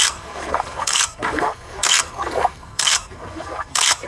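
Rhythmic water splashing, one short splash about every second, like steady paddle strokes.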